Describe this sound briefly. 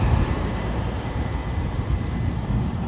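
MAN heavy-haul tractor truck pulling a multi-axle Goldhofer low-loader trailer past, its diesel engine running and many tyres rolling on the road, growing gradually fainter as it moves away.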